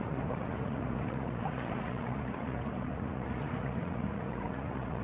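Steady low rumble of a ship's engine carrying across calm harbour water, with no breaks or sudden sounds.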